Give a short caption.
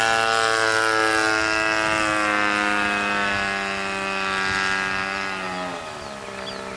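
JC Evo 28cc single-cylinder two-stroke gasoline engine turning the propeller of an RC model plane in flight.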